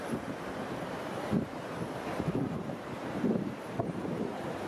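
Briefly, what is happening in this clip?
Wind buffeting the microphone in uneven gusts, over the noise of road traffic.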